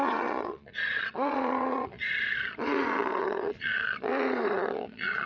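Donkey braying: a long run of hee-haws, alternating high and low notes, about half a second each, that stops just before the end.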